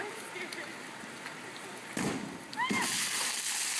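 A liquid nitrogen bottle bomb goes off in a water-filled trash can. There is a single sharp bang about halfway through, and about a second later a loud spray and splash of water and fog bursting out and falling back.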